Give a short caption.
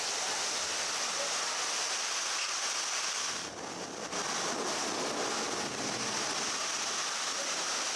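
Heavy hailstorm: hailstones and rain pelting down in a dense, steady rush.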